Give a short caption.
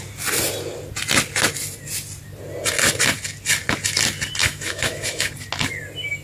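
A puppy nosing and pawing through wood-chip mulch.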